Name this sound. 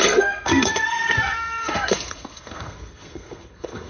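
rooster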